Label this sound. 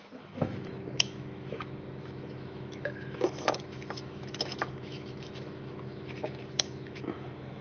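ignition coil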